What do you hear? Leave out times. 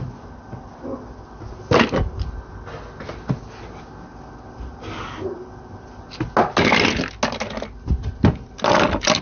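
Irregular knocks, clicks and clatter of handling: a wooden toy train pushed along wooden track.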